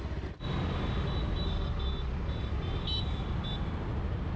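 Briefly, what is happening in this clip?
Bajaj Pulsar motorcycle engine running while riding, heard from the rider's seat.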